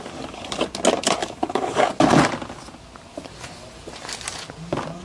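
Small plastic drill containers being handled in an open plastic storage case: a run of light clicks and rustles, the loudest about two seconds in, then softer handling noise.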